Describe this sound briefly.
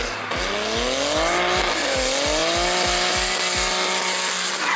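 A drift car's engine revving hard, its pitch climbing and falling again and again as it spins donuts, with the tyres screeching and spinning on the asphalt throughout.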